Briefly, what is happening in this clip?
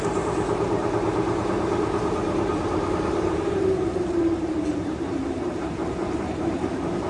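Boat engine running steadily under way.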